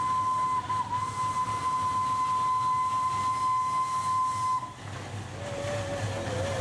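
Narrow-gauge sugar-mill steam locomotive's whistle blowing one long steady blast of about five seconds, wavering briefly about half a second in. Near the end a lower, fainter whistle note sounds, wavering in pitch.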